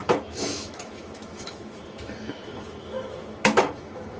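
Silicone spatula stirring thick spiced masala paste frying in a nonstick pan, with a few scrapes and knocks against the pan. The sharpest and loudest knock comes about three and a half seconds in.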